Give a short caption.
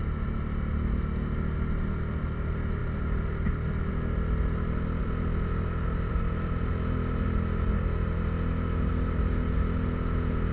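Motorcycle engine running steadily at low speed on a rough dirt road, its note holding even throughout.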